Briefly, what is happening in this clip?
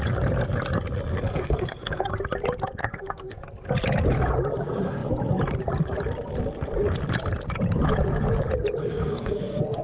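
Scuba diver's regulator breathing underwater.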